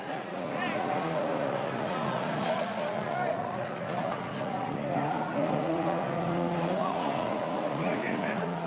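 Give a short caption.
Several banger-racing cars' engines revving over one another, their pitch rising and falling, with tyre scrub and a handful of sharp crunching impacts as the cars ram each other.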